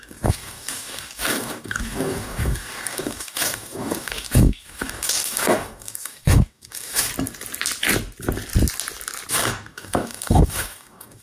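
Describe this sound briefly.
Glossy slime mixed with glitter and foam beads being squeezed, folded and pressed by hand: a steady run of wet clicks, pops and crackles as trapped air bursts out of it.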